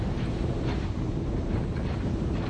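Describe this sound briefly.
Speedboat running fast over open-ocean chop: its engine holds one steady pitch under heavy wind buffeting on the microphone, with irregular slaps and splashes as the hull strikes the waves.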